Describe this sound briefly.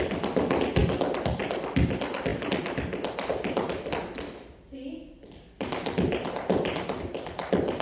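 Tap shoes' metal taps striking a hard studio floor in fast, continuous runs of a repeated tap step, as the step is pushed to top speed.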